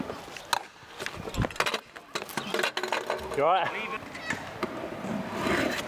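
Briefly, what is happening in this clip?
Stunt scooter wheels rolling on concrete, with repeated sharp clacks and knocks as the wheels and deck strike the ground.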